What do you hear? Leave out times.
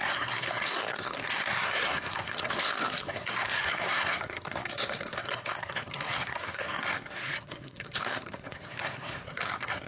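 Water sloshing in a plastic bucket as a hand washes freshly gathered sea snail shells, with scattered sharp clicks of the shells knocking together.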